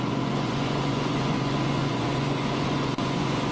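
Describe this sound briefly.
Light helicopter's engine and rotors heard from inside the cabin in flight.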